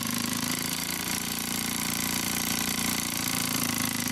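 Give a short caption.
Jensen 85 toy steam engine running fast on live steam: a steady, very rapid mechanical beat with a low hum under it, keeping an even speed throughout.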